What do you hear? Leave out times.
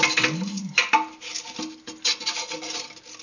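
Hands working the plastic flush valve inside a toilet tank: a long run of irregular clicks, knocks and scrapes as the parts are twisted and pressed into place.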